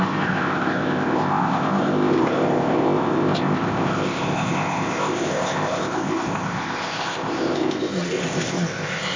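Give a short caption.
A pack of Outlaw Tuner compact race cars running at speed on a dirt oval, several engines at once rising and falling in pitch as the drivers lift and accelerate through the turns.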